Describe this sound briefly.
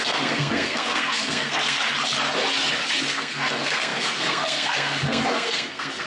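Soapy water sloshing and splashing in a plastic basin as a load of laundry is trodden underfoot and worked by hand, with continual irregular splashes and squelches of wet cloth.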